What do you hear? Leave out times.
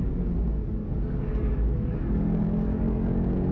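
VW Golf GTI TCR's turbocharged four-cylinder engine heard from inside the cabin, pulling hard at high speed with a steady drone.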